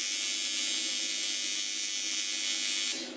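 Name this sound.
TIG welder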